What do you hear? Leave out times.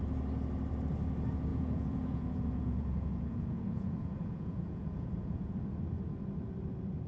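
MAN railbus (Schienenbus) underfloor diesel engine idling at standstill.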